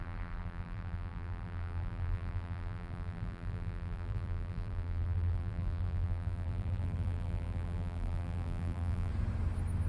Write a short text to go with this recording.
USA, Texas, Austin, Crossroad, Road traffic, Binaural